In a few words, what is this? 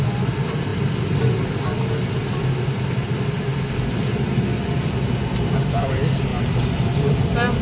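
car interior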